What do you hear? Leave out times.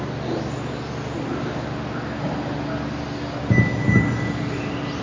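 Electric 1/10-scale RC touring cars running laps, their motors making faint whines that rise and fall as they pass.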